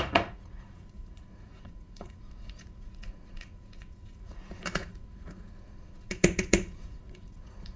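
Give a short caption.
Pieces of dry edible clay and a utensil knocking and clinking against a bowl as they are added to a clay paste: four short bursts of sharp knocks.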